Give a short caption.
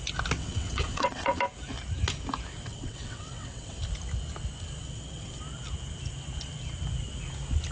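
Crickets trilling steadily in the background.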